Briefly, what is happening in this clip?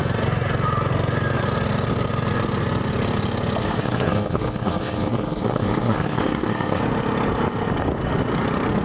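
Off-road dune buggy engines running as the buggies drive along a dirt track, a loud, steady engine noise.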